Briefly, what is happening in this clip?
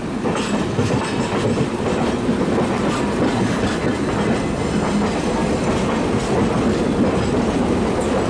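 Two passenger trains running side by side on parallel tracks, an EMU local and the Steel Express's coaches: steady wheel rumble and clickety-clack over rail joints and points, heard close up from an open coach doorway.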